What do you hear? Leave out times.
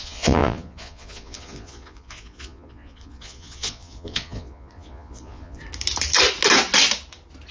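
Adhesive tape being pulled off the roll and torn, in three separate bouts of quick ripping strokes.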